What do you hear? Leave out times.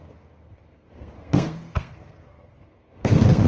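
Fireworks display.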